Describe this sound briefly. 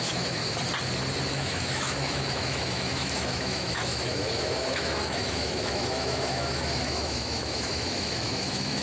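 A steady, high-pitched chorus of insects that goes on without a break, with scattered light clicks and faint distant voices underneath.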